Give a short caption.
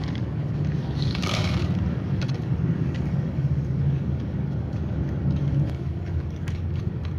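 A cat crunching dry kibble from a small plastic bowl.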